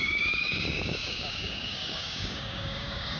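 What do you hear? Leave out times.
F-15E Strike Eagle's twin turbofan engines on the takeoff roll.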